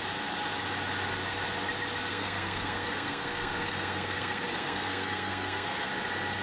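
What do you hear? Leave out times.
Kubota DC-70 rice combine harvester running steadily under load as it cuts and threshes rice.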